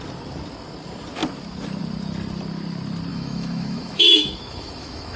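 A scooter's horn gives one short toot about four seconds in, the loudest sound, over a low motor hum while riding.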